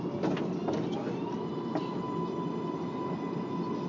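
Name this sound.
subway train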